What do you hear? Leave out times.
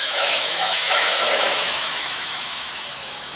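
A power tool running under load: a loud steady whirring hiss with a motor tone that dips and rises.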